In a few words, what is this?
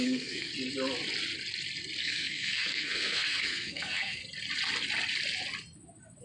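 pouring water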